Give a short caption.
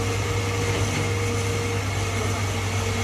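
Hydraulic excavator's diesel engine running steadily with an on-and-off hydraulic whine as it works the boom and bucket, while it loads sand into a dump truck.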